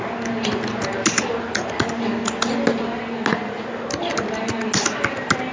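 Computer keyboard being typed on: about a dozen irregular key clicks, with a faint steady hum underneath.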